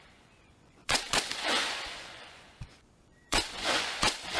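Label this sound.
rifle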